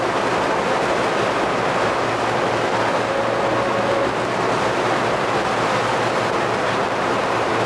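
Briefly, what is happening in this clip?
Strong wind buffeting the microphone over rushing, churning sea water around a passenger boat under way in rough, whitecapped waves, with a low steady hum underneath.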